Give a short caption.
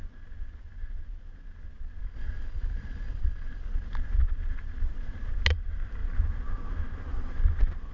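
Mountain bike ridden down a dirt forest singletrack, heard through a bike-mounted action camera: a steady low rumble of wind on the microphone and tyres and frame over the rough ground.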